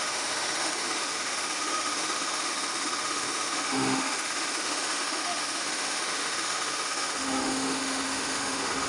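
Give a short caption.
Small electric chaff cutter running steadily while chopping dry straw, its motor and cutter giving a loud even hum with a steady high tone. A few brief louder moments stand out over the running noise.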